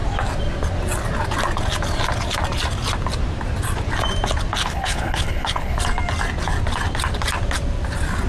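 A metal spoon stirring a thick paste of crushed Oreo biscuits and milk in a stainless steel bowl, with irregular clicks and scrapes of the spoon against the bowl.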